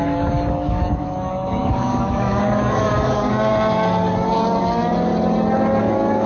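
A pack of race cars running through a corner, several engines heard together, their notes climbing steadily in pitch as the cars accelerate.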